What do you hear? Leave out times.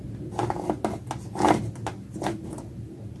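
Leather pieces being handled and bent on a wooden workbench.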